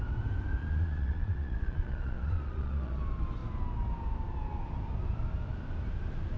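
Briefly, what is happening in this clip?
An emergency vehicle's siren in a slow wail.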